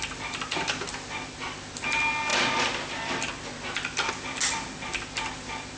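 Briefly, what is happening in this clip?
Computer keyboard being typed on: faint, irregular key clicks.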